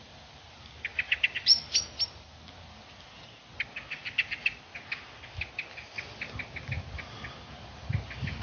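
A songbird singing in short phrases of quick chirps: one rapid run about half a second in that jumps higher in pitch at its end, then a longer string of evenly spaced chirps from about three and a half seconds in.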